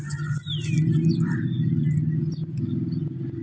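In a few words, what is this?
bird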